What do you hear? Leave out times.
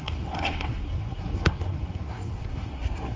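Youth soccer play on artificial turf: the ball is kicked with sharp thuds a few times.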